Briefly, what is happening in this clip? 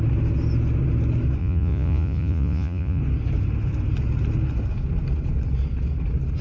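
Mud truck's engine running while the truck drives, heard from inside the cab as a loud, steady low rumble.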